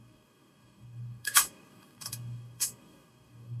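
An old plastic lipstick case being handled and worked open, with three sharp clicks, the loudest about one and a half seconds in. The case is worn and falling apart, so it does not open properly.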